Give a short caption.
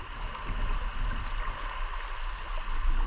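River current running steadily over a shallow, rippling stretch, with irregular low rumbling surges now and then.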